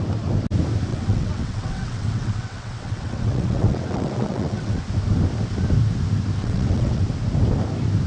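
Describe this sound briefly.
Wind buffeting the camera microphone: a gusty low rumble that swells and falls in waves.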